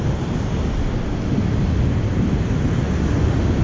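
Steady wash of surf breaking on a sandy beach, with wind rumbling on the microphone.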